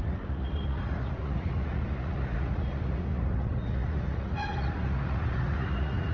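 ALCo WDM-3A diesel locomotive's engine chugging steadily as it approaches, with a short high-pitched tone about four and a half seconds in.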